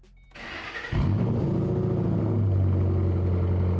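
A 2005-2010 Mustang GT's 4.6-litre three-valve V8 starting through a stainless axle-back muffler-delete exhaust: it fires about a second in, runs briefly high and uneven in the start-up flare, then settles to a steady idle about two and a half seconds in.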